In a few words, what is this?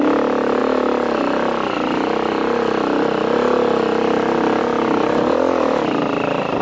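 dirt bike engine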